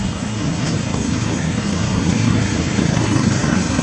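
Steady low rumble like a motor vehicle engine running, swelling slightly in loudness through the middle.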